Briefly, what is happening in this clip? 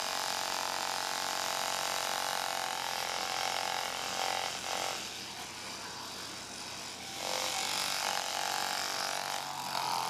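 An Oster electric hand massager, strapped to the back of the hand, buzzing steadily as its vibrating fingers work over a scalp.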